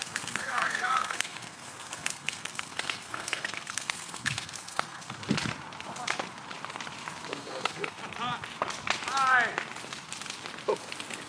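Footsteps and rustling of people moving through dry grass and brush, with many small snaps and crunches. Brief voices come in twice, about half a second in and again around nine and a half seconds in.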